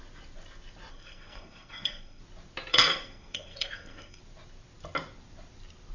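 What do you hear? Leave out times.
Knife and fork cutting a zucchini pancake on a plate: a few sharp clinks and scrapes of metal on the plate.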